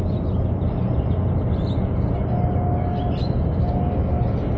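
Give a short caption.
Small birds chirping in short, high, quick notes over a steady low rumble.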